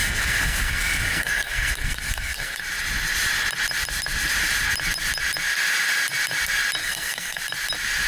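A hand hammer striking hot steel in quick, steady blows, several a second: driving a hot square-shanked chisel into the round hardy hole of a railroad-track anvil to form it square. A steady hiss runs underneath.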